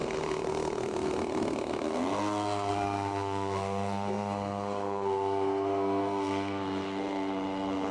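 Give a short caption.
XYZ 50cc two-stroke gasoline engine of a 27% CAP 232 radio-controlled plane, turning a Xoar 20x8 propeller in flight.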